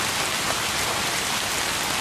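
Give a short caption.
Heavy rain drumming steadily on a tin roof, an even hiss with a few louder single drop ticks standing out.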